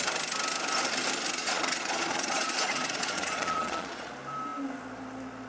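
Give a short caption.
Cat 287B compact track loader's diesel engine running as the machine drives back and forth, with its backup alarm beeping in three stretches while it reverses. Between the stretches of beeping a loud hiss from the machine dominates.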